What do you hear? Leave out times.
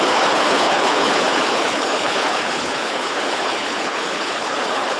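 Pacific Ocean surf washing onto the shore.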